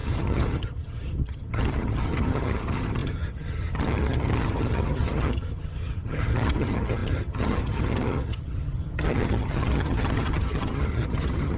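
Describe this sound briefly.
Mountain bike ridden fast down a dirt and gravel trail, heard from a bike-mounted action camera: a constant rumble of tyres on the ground and rattle of the bike and suspension, with wind on the microphone. The noise dips briefly several times and comes back with thuds.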